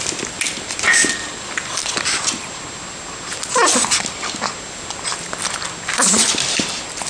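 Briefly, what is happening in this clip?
Small dog tearing and chewing paper, a run of short crackles and clicks.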